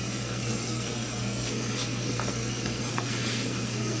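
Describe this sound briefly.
A steady low hum with a few light clicks and taps scattered through it, as of a handheld camera being moved about.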